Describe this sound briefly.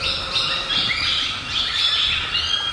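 Jungle ambience: many birds chirping in quick, overlapping short calls, over a steady high drone and a low rush of river water.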